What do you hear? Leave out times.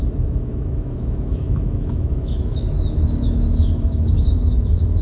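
Steady low rumble of a car creeping along in slow traffic, heard from inside the car.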